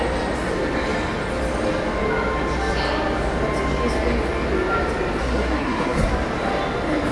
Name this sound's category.
Soundscapes > Indoors